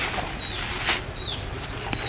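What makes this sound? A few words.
plastic bag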